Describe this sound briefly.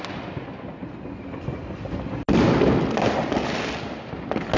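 New Year's fireworks going off in rapid succession: rockets and aerial shells give many sharp bangs and crackles.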